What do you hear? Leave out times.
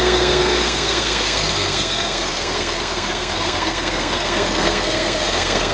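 Belarus MTZ-82 tractor's four-cylinder diesel engine running steadily, heard from the cab.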